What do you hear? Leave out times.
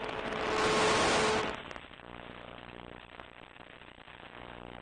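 Steady buzzing drone of a model airplane's motor picked up by the onboard FPV camera.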